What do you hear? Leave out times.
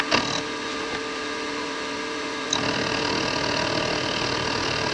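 A few short knocks as the workpiece is handled.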